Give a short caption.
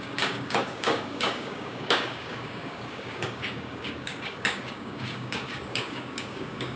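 Metal spatulas clicking and scraping against the steel freezing pan of a rolled-ice-cream machine as ice cream mix is chopped and spread thin.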